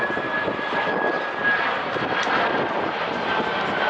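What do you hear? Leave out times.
Twin-engine military jet transport flying past overhead: steady jet engine noise with a high whine that slides slightly lower during the pass.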